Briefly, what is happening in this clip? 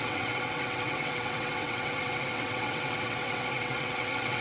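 Chinese mini lathe running steadily at about 690 RPM with a constant motor and gear hum.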